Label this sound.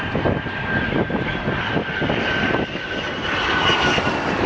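jet engine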